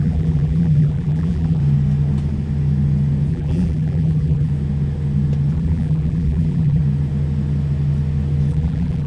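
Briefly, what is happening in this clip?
Cabin noise inside a Boeing 787 Dreamliner taxiing after landing: a steady low drone of the engines and air systems with a thin steady whine above it.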